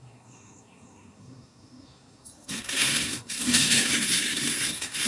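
Small silver metal charms stirred by hand in a glass dish: a dense, continuous jingling rattle that starts about halfway through, after near quiet.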